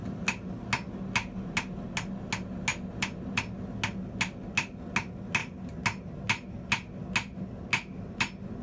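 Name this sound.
blacksmith hammer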